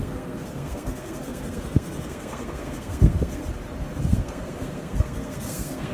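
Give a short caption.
Soft Ebony drawing pencil shading on drawing paper, the lead scratching in strokes. Irregular soft thumps come from the hand and pencil pressing on the paper.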